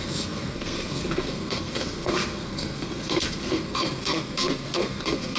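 Chewing with wet mouth clicks and lip smacks, a rapid irregular run of about three a second that starts about halfway through.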